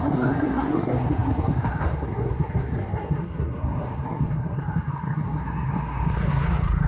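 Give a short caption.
Diesel-electric locomotive hauling passenger coaches past at close range: the engine runs and the wheels clatter on the rails.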